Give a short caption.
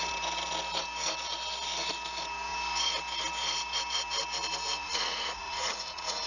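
JET variable-speed wood lathe running with a steady whine while hand turning tools cut a long, thin aromatic cedar spindle. The cutting noise comes and goes unevenly as the tool works along the piece.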